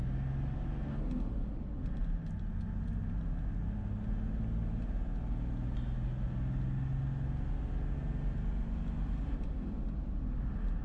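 Toyota Land Cruiser LX driving at steady speed on a paved road, heard inside the cabin: a steady low drone of engine and tyre noise, the engine's hum shifting slightly in pitch.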